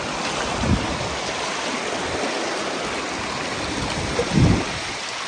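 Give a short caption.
Fast-flowing stream rushing over rocks in shallow whitewater rapids, a steady rush of water.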